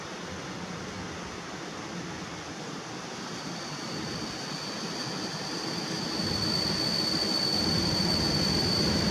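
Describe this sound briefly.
PKP Intercity electric-locomotive-hauled passenger train approaching and drawing alongside, its running noise growing steadily louder.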